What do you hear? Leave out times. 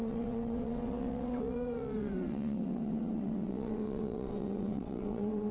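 Motorcycle engine running at a steady cruising note as the bike rides through traffic.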